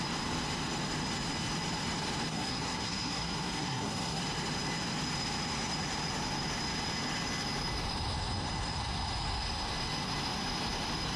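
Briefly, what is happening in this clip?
F/A-18 Super Hornet jet engines running on a carrier flight deck: a steady loud rushing noise with a high, even turbine whine.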